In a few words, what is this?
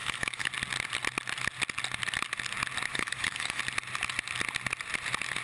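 rain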